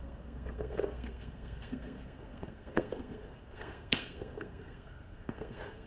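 A white flat shoelace being threaded and pulled through the eyelets of a leather Nike Dunk High sneaker, with soft rustling of lace and fingers on the shoe and scattered light clicks and taps. The sharpest tick comes about four seconds in.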